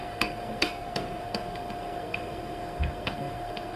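A spoon clicking against a glass bowl at irregular intervals while thick slime is stirred in it, with a duller bump about three seconds in. A steady faint hum runs underneath.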